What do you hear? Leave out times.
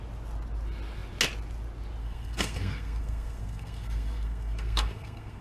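Scrap bicycles and metal lawn furniture being picked up and handled.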